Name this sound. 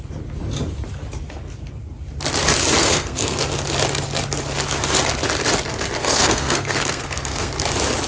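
plastic bag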